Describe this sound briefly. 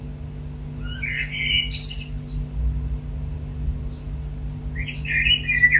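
Male Eurasian blackbird singing: two phrases of fluting, warbled notes.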